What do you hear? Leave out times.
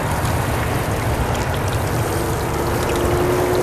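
Shelled sunflower seeds poured from a foam cup into a turned wooden bird-feeder hollow, a steady trickling hiss of seeds landing on the wood and on each other.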